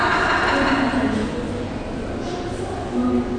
Tate Modern, London, UK - The Rothko Room, part of In The Studio, Tate Modern.
The Rothko Room is usually quiet, but on this occasion there were a number of school groups coming in and out of the room.
Recorded on a Zoom H5.
26 March 2018, 10:20